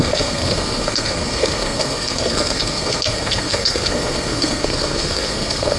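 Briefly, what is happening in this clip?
Underwater ambience heard through a camera on a speargun: scattered sharp clicks and crackle over a faint steady high whine.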